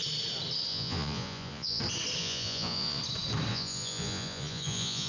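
Basketball play on an indoor court: the ball bouncing on the floor with dull thuds, mixed with many short high squeaks typical of sneakers on the court.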